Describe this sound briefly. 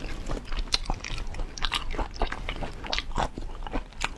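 Close-miked mouth sounds of eating raw marinated black tiger prawns: wet chewing, biting and sucking, with many quick irregular clicks throughout.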